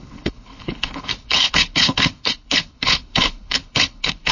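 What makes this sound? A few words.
nut and bolt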